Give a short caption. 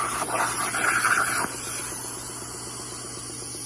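Hypertherm 65XP plasma torch on a CNC table cutting steel plate: the arc and air make a steady hiss.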